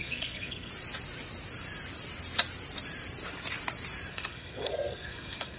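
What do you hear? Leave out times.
Steady high-pitched insect chirring, with scattered sharp clicks and taps from gloved hands working wire around bamboo poles.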